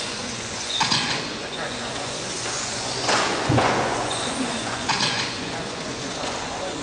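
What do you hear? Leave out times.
Electric 1/12-scale RC racing cars running laps: a steady hiss of motors and tyres.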